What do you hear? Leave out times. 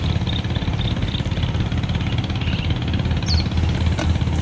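An engine running steadily.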